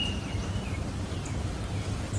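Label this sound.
bird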